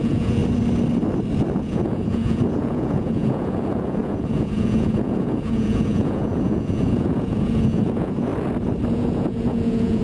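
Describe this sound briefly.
TBS Discovery quadcopter's electric motors and propellers buzzing steadily as heard from its onboard GoPro, under heavy wind and propeller-wash noise. The buzz wavers a little in pitch as the throttle changes.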